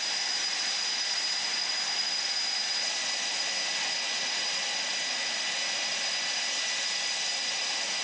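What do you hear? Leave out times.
Twin-engine F/A-18F Super Hornet jet engines running steadily at taxi power: an even jet rush with high steady turbine whine tones.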